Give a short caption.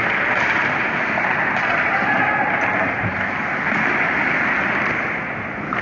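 Ice hockey play: skate blades scraping and carving on rink ice, with several sharp clacks of sticks and puck scattered through.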